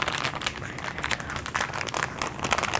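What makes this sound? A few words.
plastic bag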